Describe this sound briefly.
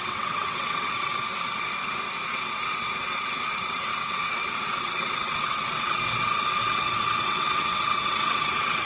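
Food processor motor starting up.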